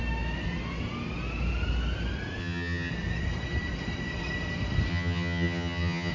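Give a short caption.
Metro-North M7A electric multiple-unit train pulling out.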